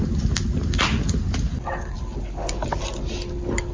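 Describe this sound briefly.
Wood fire crackling.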